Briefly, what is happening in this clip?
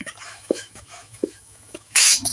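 Latex balloons being handled and tied: rubber rubbing with small squeaks and clicks. There are short hisses of air.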